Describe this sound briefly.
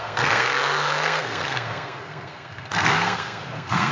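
Mud bog truck's engine revving hard and repeatedly as it drives through the mud pit.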